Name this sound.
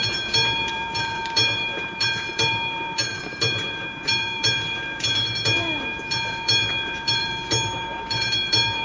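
crossing bell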